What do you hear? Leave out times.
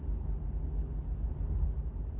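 Steady low rumble of road and engine noise inside a moving car's cabin, with a constant low hum.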